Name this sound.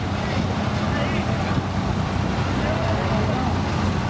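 tractor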